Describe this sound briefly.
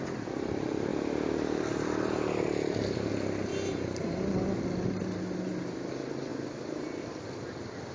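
Small motorcycles passing by on wet asphalt, their engines running steadily.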